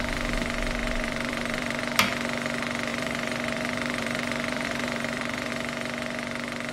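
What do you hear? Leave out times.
A steady, faint hum of several held tones, slowly fading out.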